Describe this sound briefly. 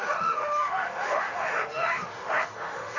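A large pack of sled dogs barking, yipping and howling all at once, many overlapping calls with no single dog standing out: the excited clamour of harnessed teams waiting at a mass race start.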